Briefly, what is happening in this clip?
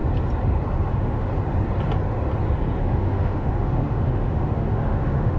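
Vehicle engine and tyre noise heard from inside the cab while driving slowly: a steady low rumble.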